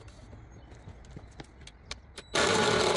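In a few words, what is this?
cordless drill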